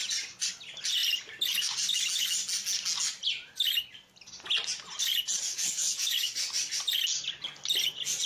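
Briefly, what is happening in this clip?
Budgerigars warbling and chattering: a fast, nearly continuous run of chirps, clicks and squawks.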